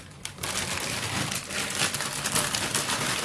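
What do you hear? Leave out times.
Thin plastic bags and packaging crinkling and rustling as groceries are lifted out of a shopping bag.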